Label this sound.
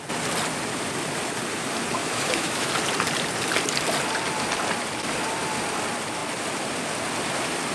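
waterfall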